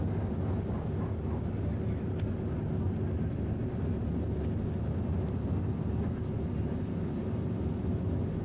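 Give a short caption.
Steady, loud engine and airflow noise heard inside the cabin of an Airbus A321 in flight, with a low hum and a faint constant tone.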